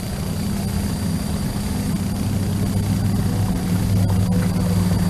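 An engine idling steadily: a low, even hum that holds at one pitch.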